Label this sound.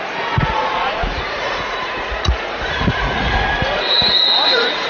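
wrestling mat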